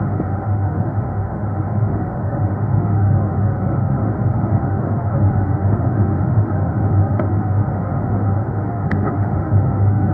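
Steady road and wind rumble picked up by a camera on a moving vehicle, unchanging throughout, with a few faint clicks about 7 and 9 seconds in.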